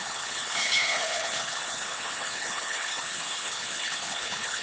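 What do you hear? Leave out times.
A small forest stream rushing over rocks, a steady hissing wash of water.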